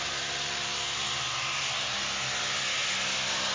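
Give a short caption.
Red Painter, a modified pulling tractor with several engines, running at full throttle as it drags the pulling sled down the track.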